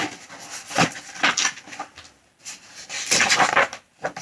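A paper picture book being handled and opened: a couple of sharp paper knocks, then a longer rustle of pages being turned, and two quick clicks near the end.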